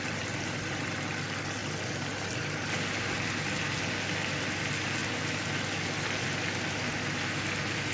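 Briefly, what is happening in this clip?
Diced chicken breast and sliced mushrooms sizzling in oil in a frying pan.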